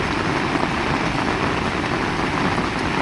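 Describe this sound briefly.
Heavy rain falling steadily, a dense even hiss of drops striking surfaces.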